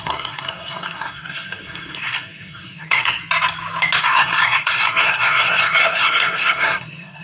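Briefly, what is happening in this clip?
A hot drink is poured from a kettle into a ceramic mug.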